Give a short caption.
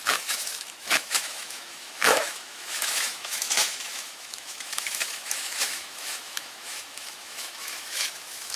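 Axe chopping into a felled sapling trunk lying on the ground.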